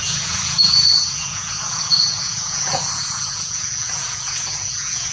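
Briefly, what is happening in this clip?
Steady high-pitched insect chorus.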